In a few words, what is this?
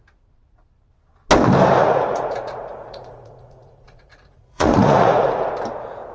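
pistol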